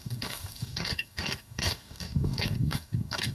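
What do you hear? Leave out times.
Hand trowel digging into stony soil.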